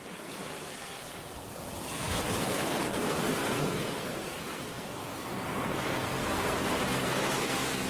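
Sea waves washing ashore, fading up from silence, with a larger surge about two and a half seconds in and another swell later.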